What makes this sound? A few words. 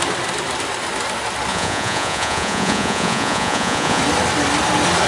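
model train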